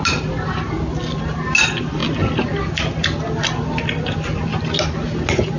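Metal spoon clinking and scraping against a glass bowl while food is scooped up: about eight sharp clinks, the loudest about two seconds in with a short ring.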